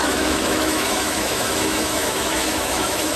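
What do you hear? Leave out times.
American Standard toilet flushing.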